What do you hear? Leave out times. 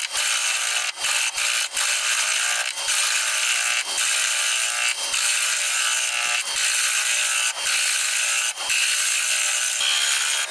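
Bowl gouge cutting a spinning blank of hard cherry plum on a wood lathe.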